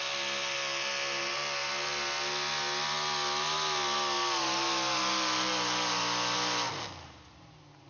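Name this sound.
truck engine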